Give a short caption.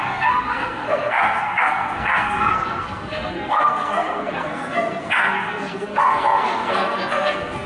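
A dog yipping and barking over and over.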